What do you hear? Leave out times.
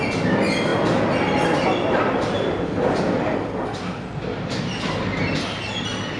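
GWR 2-8-0 tank steam locomotive 4277 drawing into the station with its coaches: a loud rumble of engine and wheels on the rails, full of clicks and clanks, that eases as the train slows.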